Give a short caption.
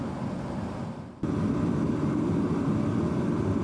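Sealey paraffin/diesel space heater running steadily, its fan and burner making a continuous rushing noise.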